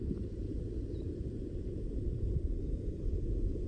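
A small boat's engine running steadily, a low rumble with no changes in pace.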